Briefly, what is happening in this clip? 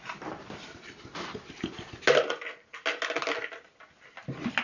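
Lemon beagles sniffing and panting as they nose a plastic bucket around in search of a treat, the bucket knocking and scraping in many irregular bumps.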